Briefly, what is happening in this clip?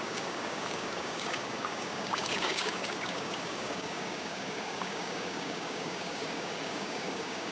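Rushing stream water flowing over rocks, a steady noise of white water.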